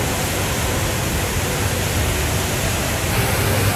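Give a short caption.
Steady rushing of the Rain Vortex, a very tall indoor waterfall, pouring from the glass roof's opening down into its basin.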